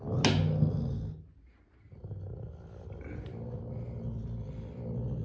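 Caracal giving a loud hissing spit about half a second in, then a continuous low rumbling growl while it holds its mat.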